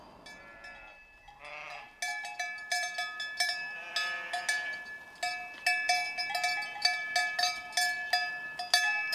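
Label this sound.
sheep bell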